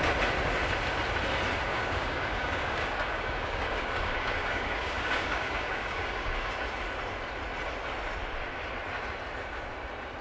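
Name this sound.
freight train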